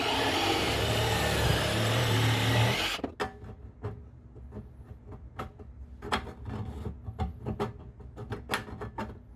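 DeWalt reciprocating saw cutting lumpy old welds off a metal exhaust pipe. It runs for about three seconds and then stops abruptly, followed by scattered light clinks and knocks as the pipe and muffler are handled.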